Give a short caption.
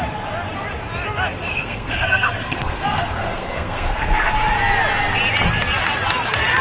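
Indistinct background chatter of several people's voices overlapping, with no single clear speaker.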